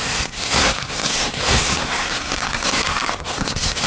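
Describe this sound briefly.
Paper mailing envelope being torn open and handled: irregular crinkling and ripping of paper.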